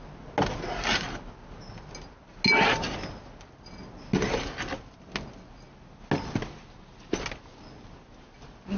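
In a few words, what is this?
soil scoop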